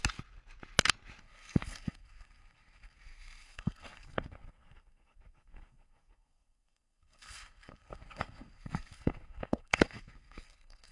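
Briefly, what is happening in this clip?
Collar-mounted action camera in its housing knocking and rattling as the dog wearing it runs.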